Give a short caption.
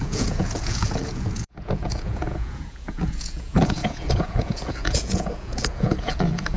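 Rumbling, rustling handling noise on a handheld camera's microphone as it is carried and moved about, with many small knocks and bumps.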